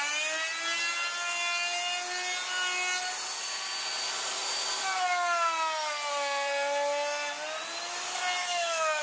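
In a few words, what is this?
router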